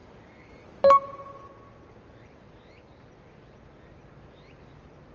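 A single sharp metallic ping about a second in, ringing on for about a second before fading. A few faint, short, high chirps sound later over a low steady background.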